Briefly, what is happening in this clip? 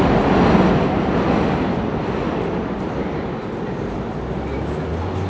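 7 train passing overhead on the elevated steel viaduct.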